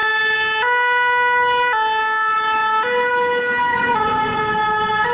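Fire engine's two-tone siren, stepping back and forth between a lower and a higher note about once a second.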